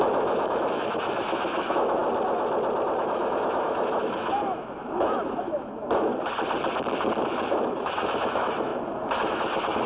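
Rapid, continuous automatic gunfire, machine-gun fire, with a short break about four and a half seconds in and brief shouting voices around the middle. It has the dull, top-cut sound of an old film soundtrack.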